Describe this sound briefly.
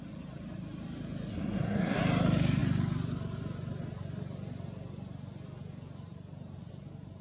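Two motor vehicles drive past, one after the other.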